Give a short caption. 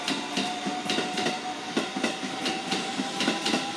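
Shin-Keisei 8800 series electric train pulling out and accelerating past. Its motors whine with a steadily rising pitch while the wheels click over rail joints faster and faster.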